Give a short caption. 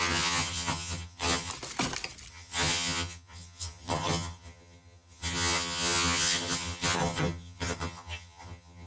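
Plastic poly mailer bag crinkling and tearing as it is handled and opened.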